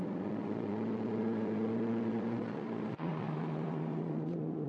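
2020 Honda Civic Si's turbocharged 1.5-litre four-cylinder droning at highway cruise, heard inside the cabin, its pitch creeping slightly upward. About three seconds in the sound breaks off abruptly and carries on at a lower, steady pitch.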